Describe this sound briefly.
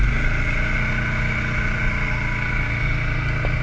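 ATV (quad) engine running at a steady throttle while riding.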